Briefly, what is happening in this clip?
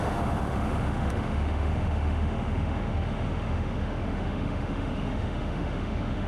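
Peterbilt heavy wrecker's diesel engine running with a steady low rumble.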